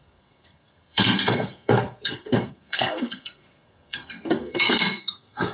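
Metal pots and pans clattering against the dishwasher's wire rack as they are lifted out and set back in, in two runs of knocks and rattles starting about a second in.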